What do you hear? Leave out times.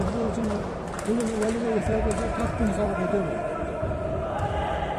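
Volleyball play in an echoing sports hall: spectators' and players' voices throughout, with ball strikes.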